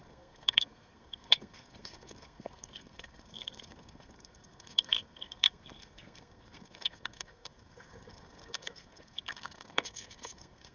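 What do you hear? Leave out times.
Handling noise from gluing a table tennis rubber sheet.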